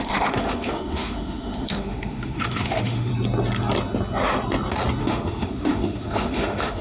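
Close-up chewing of fried chicken, with irregular crunches and clicks; a sharper crack comes about four and a half seconds in.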